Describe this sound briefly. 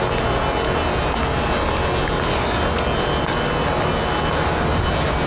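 Steady electrical hum and room noise of an empty indoor ice arena.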